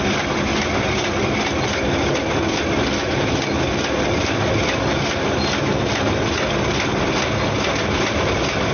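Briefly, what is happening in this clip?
MDT-20K double-track soap wrapping machine running, its conveyors and pushers moving soap bars with a steady, rapid, evenly repeating mechanical clatter.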